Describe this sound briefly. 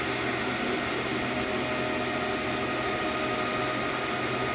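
Electric air blowers of a Bernoulli ball-levitation exhibit running steadily: a constant rush of air with a few steady tones in it.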